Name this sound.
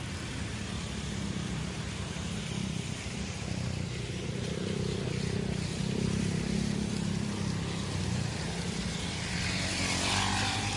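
vehicle engine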